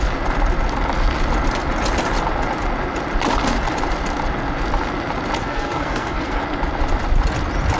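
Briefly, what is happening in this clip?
Steady road and traffic noise with a heavy low rumble, heard while riding an electric scooter, with vehicles running nearby.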